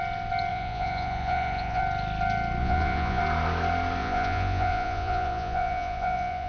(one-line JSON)
{"title": "Nanchang St., Luodong Township - Rainy Day", "date": "2013-11-07 09:57:00", "description": "Standing in front of a railroad crossing, The traffic sounds, Train traveling through, Binaural recordings, Zoom H4n+ Soundman OKM II", "latitude": "24.67", "longitude": "121.77", "altitude": "8", "timezone": "Asia/Taipei"}